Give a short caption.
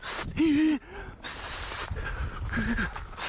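A person panting hard while moving fast on foot.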